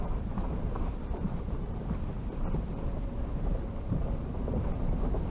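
Low, steady rumble of a Toyota 4Runner rolling slowly down a rough dirt trail, heard from inside the cab, with a few faint knocks as it crosses the uneven ground.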